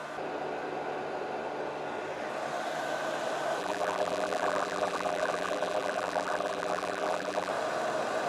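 Zero Breeze Mark 2 portable air conditioner running in boost mode: a steady rush of fan air with the compressor's hum under it. It grows louder from about half a second in to about three and a half seconds in, then holds steady.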